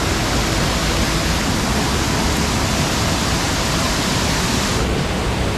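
Waterfall: a steady rush of falling water.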